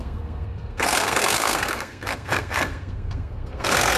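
Hand ratchet with a 10 mm six-point socket clicking as it backs out a core support bolt. A long run of quick clicks comes about a second in, then a few short separate strokes, then another run near the end.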